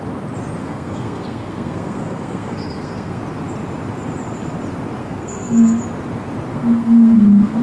Spark Bridge - Bamboo Wind Flutes
Five 10' high home-made bamboo wind flutes standing vertically in a circle of about 2m diameter. Four thick and one thinner bamboo flute. The wind was rising during the afternoon, a precursor to storm Ciara. The higher pitched notes come from the thinner bamboo. If you would like to commission a set of these wind flutes, then please get in touch.
(SDMixpre10 + 2 spaced DPA4060)